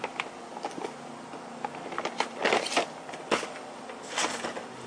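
Boxed toy figures being handled in a cardboard shipping box: scattered light taps, clicks and rustles of cardboard and plastic packaging, with a few louder knocks around the middle.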